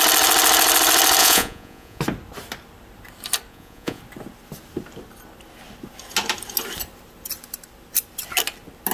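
Speedway SW-1341VS cylinder-bed, compound-feed industrial sewing machine stitching through quilt batting at a steady fast rate, then stopping about one and a half seconds in. Faint clicks and rustles of the batting being handled follow, with a short louder rustle near the end.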